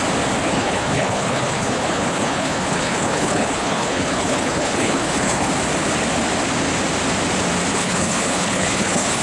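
Big Thompson River in flood, a steady loud rush of whitewater running high and fast beside the road.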